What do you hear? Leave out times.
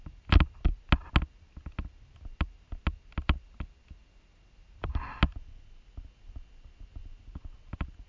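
Handling noise: irregular small clicks and knocks over a low rumble as the camera and the drone's remote controller are moved about.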